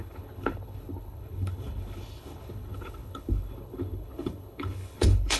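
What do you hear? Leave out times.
Screwdriver working screws out of a cordless drill's plastic housing: scattered small clicks and ticks of the bit against the screws and plastic.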